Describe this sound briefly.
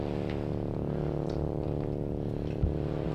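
A steady low hum with many overtones, unchanging throughout.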